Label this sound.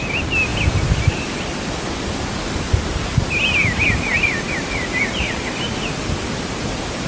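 birds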